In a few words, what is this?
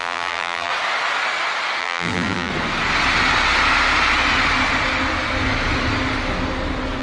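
crowd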